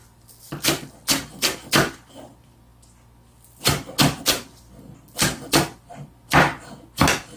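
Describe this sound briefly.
Kitchen knife chopping green onions on a wooden cutting board: irregular runs of sharp knocks on the board.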